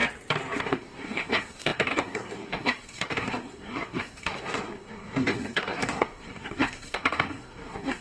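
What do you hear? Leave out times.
Metal utensils clattering: ladles, spoons and steel plates knocking irregularly against large cooking vessels, many small clanks throughout.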